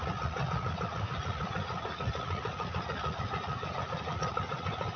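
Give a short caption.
Steady low rumble of outdoor noise, with a constant high, thin insect whine above it.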